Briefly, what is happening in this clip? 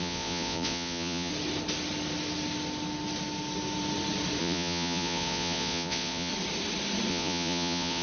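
Gravity-feed air spray gun hissing steadily as it sprays the first coat of primer onto car body panels. Underneath runs a steady hum.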